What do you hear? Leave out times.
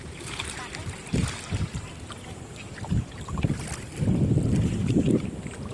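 Floodwater sloshing and splashing as people wade through it, with wind buffeting the microphone.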